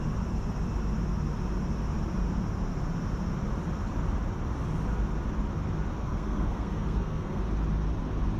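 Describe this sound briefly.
Steady rumble of city traffic.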